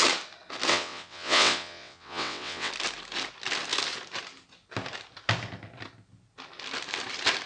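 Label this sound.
plastic bag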